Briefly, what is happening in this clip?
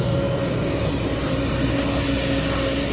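JCB tracked excavator working, its diesel engine running steadily under load, with a constant whine over a low hum as the boom and bucket dig and swing soil.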